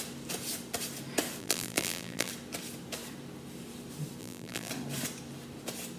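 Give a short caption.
Thin clear plastic crinkling and crackling as it is handled and crumpled, in two spells of sharp crackles with a short lull between them. A low steady hum runs underneath.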